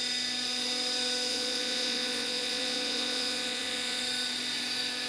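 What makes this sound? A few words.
electric motor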